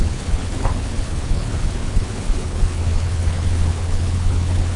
Projekt „Dźwięk zastygły w czasie” jest twórczym poszukiwaniem w muzyce narzędzi do wydobycia i zmaterializowania dźwięku zaklętego w historii, krajobrazie, architekturze piastowskich zamków Dolnego Śląska. Projekt dofinansowany ze środków Ministerstwa Kultury i Dziedzictwa Narodowego.
Płonina, Poland